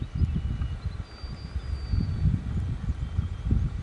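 Outdoor roadside ambience: an uneven low rumble throughout, with a few faint, high, thin tones held briefly in the first half.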